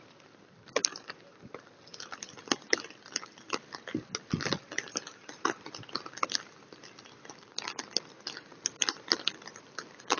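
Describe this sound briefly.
Heavy rain: dense, irregular pattering and crackling of raindrops striking close by, over a steady hiss of rain falling on floodwater.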